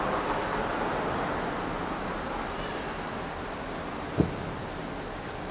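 Crickets trilling steadily, high-pitched, over a constant background hiss. About four seconds in comes a single dull boom from a distant fireworks shell bursting.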